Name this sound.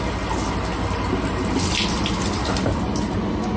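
water tap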